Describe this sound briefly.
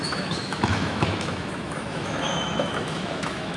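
Echoing gymnasium full of table tennis play: celluloid balls clicking off bats and tables, with short high shoe squeaks on the wooden floor and background chatter.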